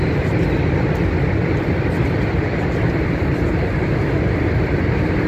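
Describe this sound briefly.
Steady, even low rumble aboard a tour boat under way in churning river water below the falls, the boat's running noise and rushing water blending together without a break.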